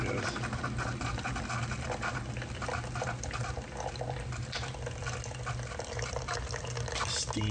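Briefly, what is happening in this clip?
Single-serve pod coffee brewer dispensing a thin stream of coffee into a stainless steel mug, the liquid trickling and splashing into the filling cup over a steady low hum.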